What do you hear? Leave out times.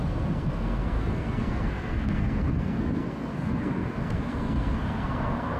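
Electric low-floor city tram running past on street track, with a steady whine from its drive over the rumble of wheels on rail.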